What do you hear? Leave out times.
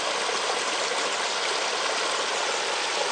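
Small stream of water running steadily with a constant trickling hiss, with a few brief sharper drips here and there.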